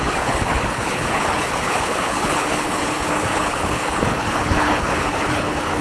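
Steady rushing noise of wind on the microphone of a camera riding a chairlift. A steady low hum joins about two seconds in.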